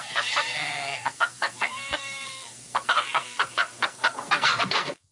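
Animal calls: two drawn-out pitched calls, then a quick run of short, sharp calls that stops abruptly.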